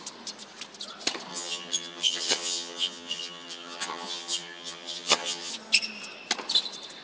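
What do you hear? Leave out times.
Tennis rally on an indoor hard court.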